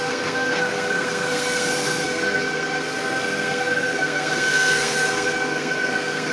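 Steady drone of running factory machinery: several unchanging tones over a hiss, holding an even level throughout.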